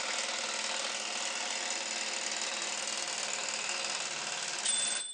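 Royal Epoch typewriter's automatic repeat key firing off characters in a rapid, continuous rattle, which ends with a single ring of the carriage bell about four and a half seconds in.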